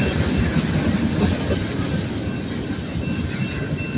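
Freight cars' wheels rumbling along the rails as the end of a Union Pacific manifest train rolls by, fading steadily as the last car moves away.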